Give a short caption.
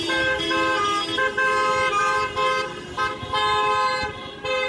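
Car horns from a slow line of protest cars honking.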